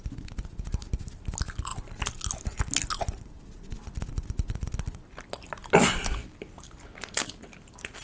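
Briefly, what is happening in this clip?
Close-miked mouth sounds of a person chewing Turkish flatbread with ajvar: many short, irregular wet clicks and crackles.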